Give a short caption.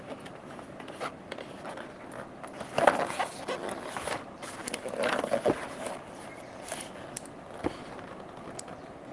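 Cardboard retail box of a gaming mouse being handled by hand: bursts of rustling, scraping and light knocks as it is gripped, turned and set down.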